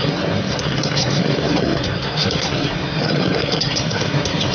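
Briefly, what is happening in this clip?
Sphynx mother cat purring steadily as her kittens nurse.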